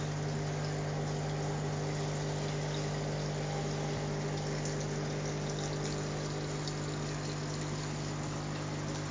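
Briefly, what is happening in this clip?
Aquarium pump running with a steady low hum, over an even hiss of moving water.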